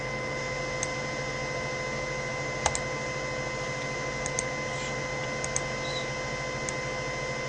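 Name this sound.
computer mouse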